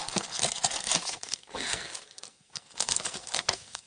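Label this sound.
card packs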